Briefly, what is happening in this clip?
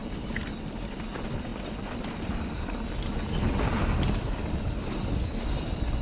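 Mountain bike riding on a dirt trail.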